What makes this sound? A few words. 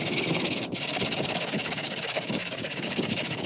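sanding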